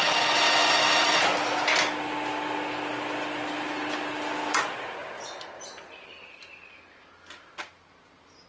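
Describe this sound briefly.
Metal lathe running with a steady, many-toned whine, its faceplate turning a bolted-on connecting rod.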